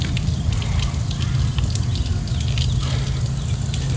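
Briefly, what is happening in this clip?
Fillet knife working along a mutton snapper, giving scattered soft scrapes and small clicks as it cuts flesh and scales, over a steady low rumble.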